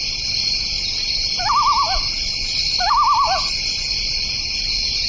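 Night ambience: a steady, high-pitched chorus of night insects, with two short, wavering owl hoots about one and a half and three seconds in.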